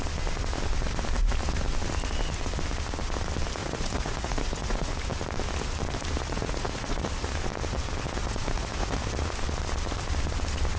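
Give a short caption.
Steady light rain pattering on an umbrella overhead, many separate drop taps over an even hiss of rain on wet paving.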